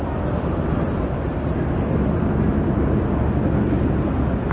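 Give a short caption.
Steady low rumbling background din of a busy exhibition hall, with no distinct machine tone or clear voices.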